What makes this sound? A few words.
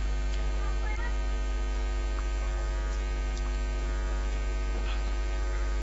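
mains hum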